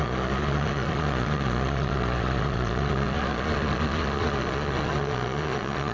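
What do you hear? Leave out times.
Kubota M6040SU tractor's four-cylinder diesel engine running under load while pulling a rotary tiller through flooded paddy mud, growing louder as it comes closer.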